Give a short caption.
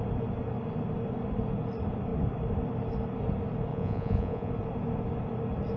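Steady mechanical hum and low rumble with one constant mid-pitched tone, and a few faint brief ticks.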